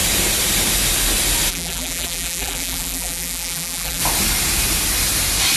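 Compressed air hissing steadily from an air-gun nozzle on a hose, with a louder burst of air near the end: air blown into a plastic cube mould to push the concrete test cube out.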